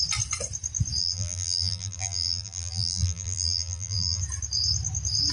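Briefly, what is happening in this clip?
Insects chirping.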